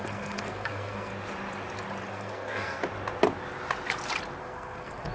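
Water sloshing and splashing in a plunge tub as a person steps in and lowers himself into it, with several short splashes about three to four and a half seconds in. A low hum runs under the first three seconds.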